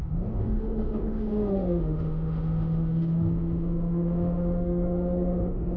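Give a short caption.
Car engine heard from inside the cabin over steady road rumble.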